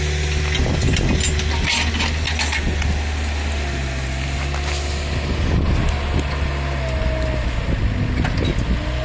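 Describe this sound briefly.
Mitsubishi hydraulic excavator's diesel engine running steadily while backfilling soil.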